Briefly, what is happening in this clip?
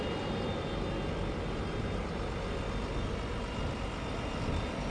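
McCormick X7.624 tractor's 6.7-litre six-cylinder diesel engine idling steadily at close range, with a steady high whine over the engine rumble.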